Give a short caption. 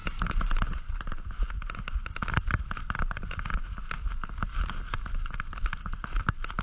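Mountain bike ridden over a rough dirt trail, heard from a camera carried on the ride: wind rumbling on the microphone, a steady whir, and continuous rapid rattling and clicking as the bike and camera jolt over the ground.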